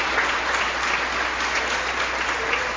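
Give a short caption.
Congregation applauding, a dense patter of many hands clapping that slowly dies away.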